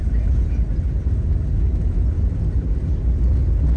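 Loud, steady low rumble inside a jet airliner's cabin as the plane rolls on the ground after landing: engine and wheel noise.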